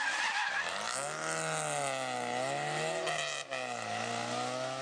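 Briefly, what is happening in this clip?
Historic rally cars' engines revving hard through hairpin bends, several cars one after another. The pitch climbs and drops again and again with each gear change and lift-off.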